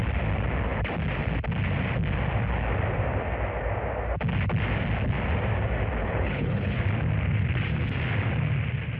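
Naval gunfire and battle noise: a loud, continuous din broken by sharp gun reports every second or two, fading out near the end.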